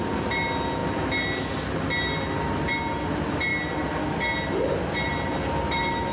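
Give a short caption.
Amtrak GE P42DC Genesis locomotive's diesel engine revving up as the train starts away.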